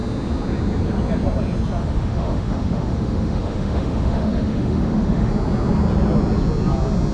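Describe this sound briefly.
Steady low rumble of wind buffeting an action-camera microphone, with indistinct distant voices of players in the background.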